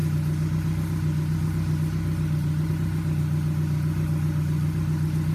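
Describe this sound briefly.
Selva 115 XSR four-stroke outboard running at a steady idle with its cowling off.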